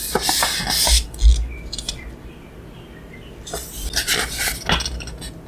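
A paper booklet being opened and its pages turned by hand: crisp rustling in two spells, with one sharp snap about five seconds in.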